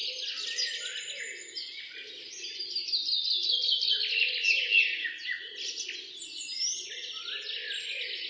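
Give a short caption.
Bird-like chirping.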